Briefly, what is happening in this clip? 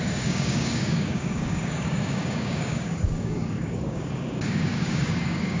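Jet aircraft engines running steadily on an airport apron: a continuous low rumble with a thin, steady high-pitched whine over it.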